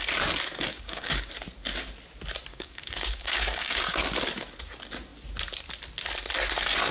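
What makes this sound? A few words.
card pack wrapper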